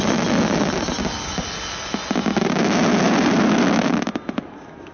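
Starmine fireworks barrage: many shells bursting overhead in rapid succession, a dense run of bangs and crackle. It cuts off about three and a half seconds in, leaving a few scattered crackles that die away.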